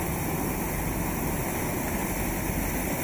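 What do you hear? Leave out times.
Steady rush of wind and water heard from aboard a boat moving along a river, with a low rumble underneath.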